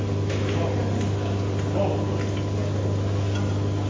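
Metal spoons clicking lightly against ceramic soup plates and bowls during tasting: a few scattered short clicks over a steady low hum.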